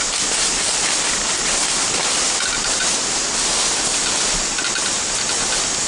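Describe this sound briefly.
Footsteps crunching through dry bamboo leaf litter, an irregular crackle and rustle of leaves underfoot.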